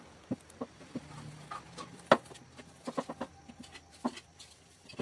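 Rolling pin knocking and clicking against a round rolling board as small dough wrappers are rolled out by hand, in irregular sharp knocks, the loudest a little over two seconds in.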